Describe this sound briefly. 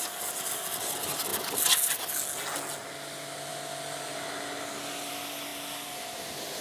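Electric high-pressure washer (QPT Q5, 2500 W) spraying a hard jet of water onto a muddy car wheel arch and mudflap: a loud, steady hiss with a faint steady whine underneath.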